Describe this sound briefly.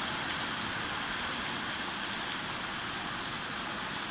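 Thunderstorm rain falling steadily.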